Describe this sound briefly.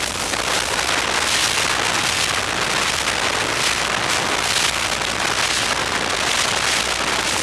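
Snowmobile running at speed, its engine and track noise steady under heavy wind rushing over the microphone.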